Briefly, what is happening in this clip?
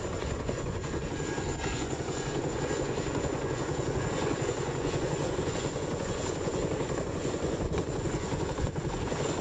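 Boeing CH-47 Chinook tandem-rotor helicopter in flight, its twin turboshaft engines and two rotors running steadily: a fast, even rotor beat with a thin, high, steady whine over it.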